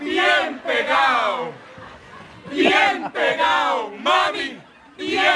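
A group of voices shouting short phrases together in unison, in the rhythm of choral poetry. The phrases come in pairs of short bursts with brief pauses between them.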